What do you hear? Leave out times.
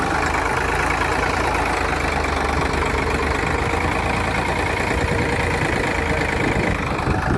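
Diesel tractor engines idling steadily at close range, with a few brief knocks.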